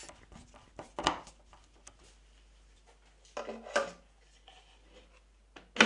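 A cordless drill runs briefly and stops under half a second in, then come a few scattered wooden and plastic knocks and clunks as a router on its plywood insert plate is lowered into a router table and seated; the loudest knock comes near the end.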